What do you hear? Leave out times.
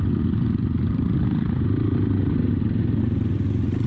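Trail motorcycle engine running steadily, without big revs.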